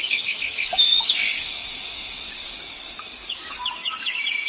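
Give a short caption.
Birdsong.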